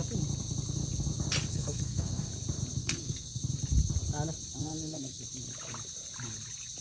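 A steady, high-pitched chorus of insects droning in the mangrove, with a couple of sharp clicks about one and three seconds in.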